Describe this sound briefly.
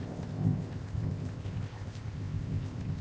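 Steady rain falling in woodland, full of small drop ticks.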